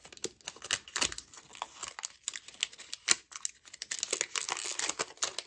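Foil wrapper of a Panini Prizm trading card pack crinkling and tearing as it is opened by hand: a dense, irregular run of sharp crackles.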